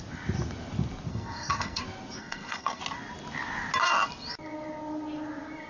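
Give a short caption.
Metal cutlery and dishes clinking: a few sharp clinks.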